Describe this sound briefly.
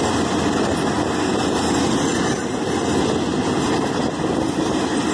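Empty freight flat wagons rolling past: a steady rumble and clatter of steel wheels on the rails, with a couple of brief dips in level.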